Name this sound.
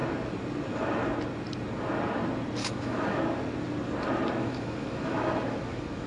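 engine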